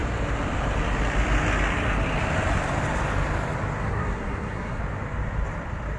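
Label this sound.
traffic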